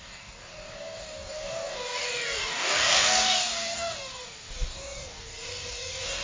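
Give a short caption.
An iFlight XL5 FPV quadcopter in flight, its brushless motors and propellers whining and rising and falling in pitch with the throttle.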